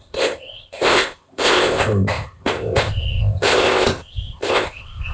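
A welding rod held in pliers sparking against metal, fed by a homemade welder made from a 5-amp transformer at 57 volts: a string of crackling, sputtering arc bursts, with a low hum underneath from about one and a half seconds in. The arc only spatters like fireworks and never holds, so the weld won't stick.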